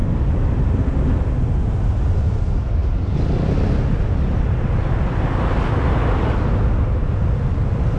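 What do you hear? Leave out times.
Riding a motor scooter: wind buffeting the microphone over the scooter's engine noise.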